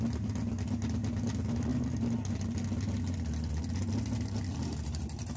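Plymouth Barracuda drag car's V8 running loudly at a steady idle with an uneven, lumpy beat.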